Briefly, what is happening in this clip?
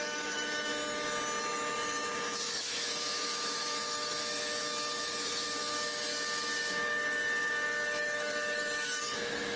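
The CSR-700 automatic stair trencher's two 3-horsepower router motors rout the tread and riser housings in a pair of wooden stair stringers.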